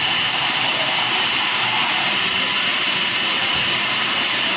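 Electric drink blender running steadily, an even motor whir with hiss.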